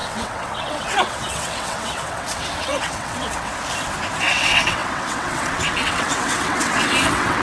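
Goats in a pen, with a short, loud call about four and a half seconds in.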